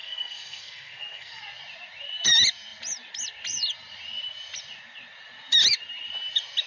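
Sogon sunbirds calling together: thin, high arching chirps over a steady high trill, with two loud sharp chip notes about 2.3 and 6 seconds in.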